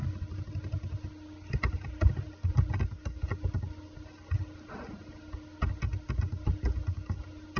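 Computer keyboard typing in irregular bursts of clicks with dull thumps, over a steady low electrical hum.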